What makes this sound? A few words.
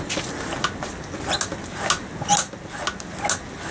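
throttle linkage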